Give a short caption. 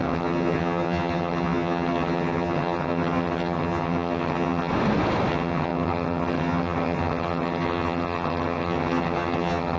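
River whitewater rushing steadily around a kayak's hull as it rides through a rapid.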